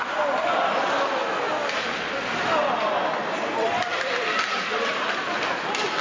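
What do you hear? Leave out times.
Ice hockey game in a small arena: crowd and bench voices chattering, with sharp clacks of sticks and puck.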